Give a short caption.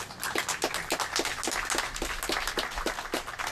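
Audience applause.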